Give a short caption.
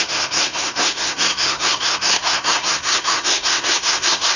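Sandpaper on a wooden hand sanding block scraping back and forth across the flat, epoxy-coated face of a homemade water-cooled Briggs & Stratton engine casting.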